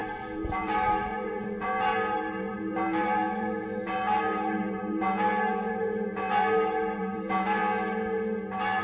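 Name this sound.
church bell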